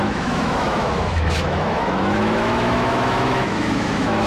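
Truck engine revving under load, its pitch dipping about a second in and then climbing and holding high.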